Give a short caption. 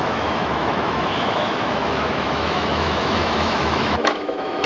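Steady city traffic noise of cars driving along a street, with a low rumble.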